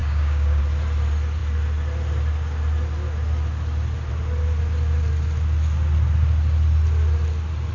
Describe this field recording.
another windy day at abandoned farms